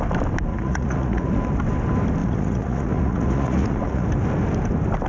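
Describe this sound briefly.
Snowstorm wind buffeting a bicycle-mounted camera's microphone as it rides: a loud, steady rumble with scattered sharp ticks and clicks throughout.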